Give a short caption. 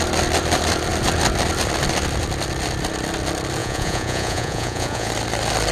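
X8 mini bike's small engine running under way, over a rough, steady rush of noise.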